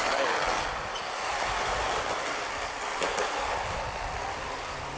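Skateboard wheels rolling over concrete: a steady rolling noise, with a couple of short clacks, about half a second in and about three seconds in.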